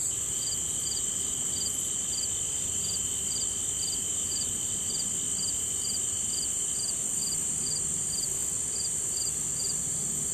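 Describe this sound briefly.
Evening insect chorus.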